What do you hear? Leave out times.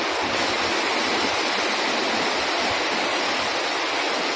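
Heavy rain pouring down steadily, an even, dense hiss of rainfall on the garden, paving and roof.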